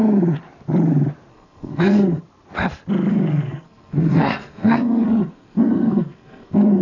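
Long-haired dachshund growling in short repeated bursts, about one a second, while tugging on a plush toy: play growling during tug-of-war.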